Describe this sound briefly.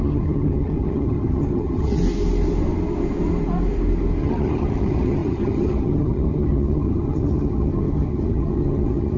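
Running sound heard aboard a Tokyo Metro 9000-series train: a steady low rumble of wheels on the rails.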